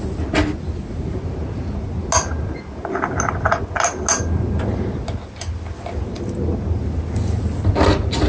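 Light metal clicks and clinks as chainsaw clutch parts and hand tools are handled during reassembly. There is one sharp click a little over two seconds in, a quick run of clicks between about three and four and a half seconds, and a few more near the end.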